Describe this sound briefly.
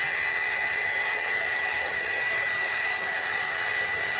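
Electric dog grooming clippers with a #10 blade running steadily with a constant whine as they trim the hair under a Maltese Shih Tzu's front legs.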